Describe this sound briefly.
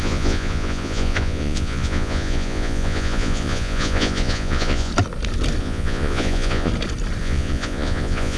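Mountain bike descending a rough dirt trail at speed: tyres rolling over dirt and rocks, with the frame and chain rattling and knocking and wind buffeting the camera's microphone.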